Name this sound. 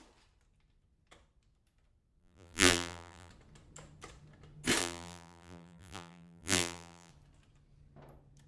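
impact wrench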